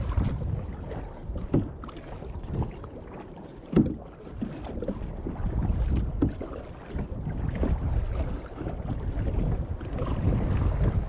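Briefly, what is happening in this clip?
Wind rumbling on the microphone and water washing along a kayak's hull as it moves across the water, with a few sharp knocks.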